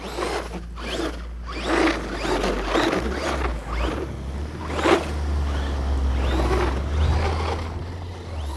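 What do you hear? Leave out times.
Traxxas Slash 4x4 radio-controlled truck's electric motor whining and its tyres churning and scraping through fresh snow, in uneven surges.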